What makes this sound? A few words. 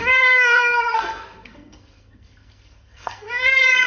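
cat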